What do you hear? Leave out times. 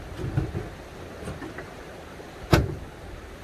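Stones of a dry-stone wall knocking and clacking against each other as they are pulled off by hand, a dozen or so separate sharp knocks at irregular gaps, some in quick pairs, over a steady rushing background.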